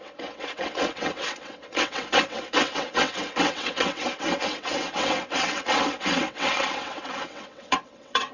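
A serrated bread knife sawing back and forth through a crusty baguette on a wooden board: a steady run of scraping strokes, several a second, that begins just after the start and thins out near the end.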